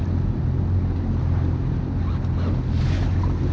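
Steady low hum of an idling boat engine, with wind buffeting the microphone and water sloshing against the hull.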